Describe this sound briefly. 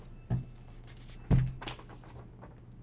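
Handling noise at a table: a few scattered knocks and rustles.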